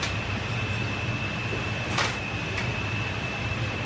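Steady ramen-kitchen noise, a low hum with a thin high-pitched whine over it, from the boiling noodle cooker, gas burners and kitchen machinery. A few light clinks of metal utensils and bowls break through it, the sharpest about two seconds in.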